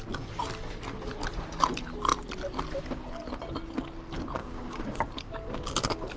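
Close-miked mukbang eating sounds: chewing and sharp, irregular crunches of crisp food as two people eat rice by hand.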